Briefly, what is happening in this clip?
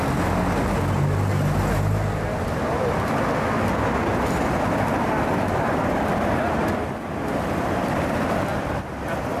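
Busy city street ambience: a steady wash of passers-by talking mixed with traffic noise.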